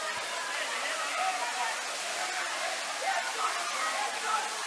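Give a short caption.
Steady rush of a waterfall pouring into a rock pool, with a crowd of people chattering and calling out over it throughout.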